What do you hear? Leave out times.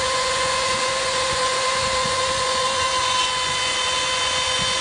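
CNC router spindle running with a steady high whine as its bit carves a relief into a wooden blank, over a steady hiss of cutting.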